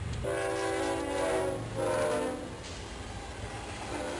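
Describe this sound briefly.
Diesel freight locomotive rumbling as it approaches.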